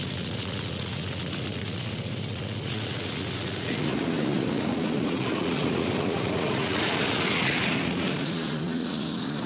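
Aircraft engine drone, a steady hum that grows louder about four seconds in.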